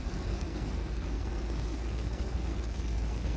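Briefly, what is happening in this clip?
Heavy rain pelting a car's roof and windshield, heard from inside the car, as a steady dense hiss over a low rumble from the car.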